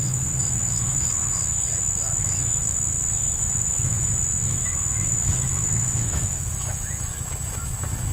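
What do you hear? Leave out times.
Insects calling.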